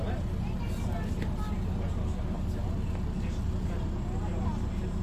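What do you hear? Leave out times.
Steady low engine and road rumble of a bus, heard from inside the passenger cabin, with faint voices of other people in the background.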